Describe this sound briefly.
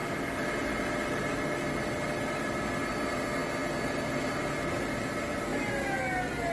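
Hankook PROTEC-9NC CNC lathe turning a long stainless steel roll: a steady whine of several tones from the spindle and drives over the noise of the cut.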